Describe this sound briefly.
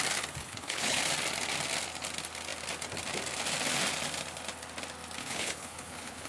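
Calf starter pellets poured from a plastic scoop into a rubber feed pan: a steady, grainy hiss of feed running out, in two stretches.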